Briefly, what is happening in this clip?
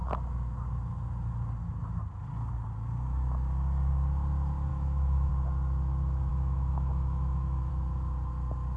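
A car driving.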